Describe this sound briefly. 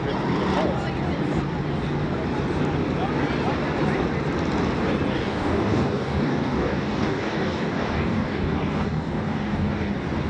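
A field of WISSOTA Street Stock race cars running at low speed under caution, a steady low engine rumble with faint held pitches.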